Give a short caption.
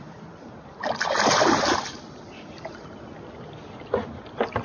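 A buzzbait being retrieved across the water from a kayak, with two short bursts of hiss.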